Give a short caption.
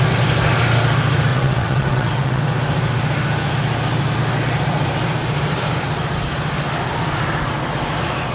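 A MARC commuter train of double-deck cars departing, with the low steady drone of its MP36PH-3C diesel locomotive and the rumble of wheels on rail.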